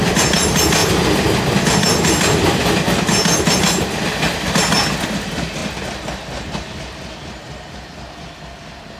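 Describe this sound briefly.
R160B subway train with Siemens propulsion accelerating out of the station: its traction motors give a rising, stepped whine while the wheels clatter in clusters of clicks over rail joints.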